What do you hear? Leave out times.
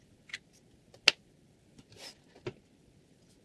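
Small tabletop handling sounds: a few sharp plastic clicks.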